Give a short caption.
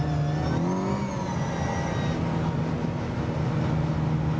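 Vehicle engine heard from inside the cabin while driving.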